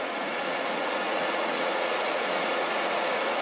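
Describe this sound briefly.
Homemade propane burner, a brass orifice pipe inside a stainless-steel tube, running with a steady, loud rushing hiss of gas and flame.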